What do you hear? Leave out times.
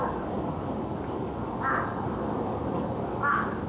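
A crow cawing.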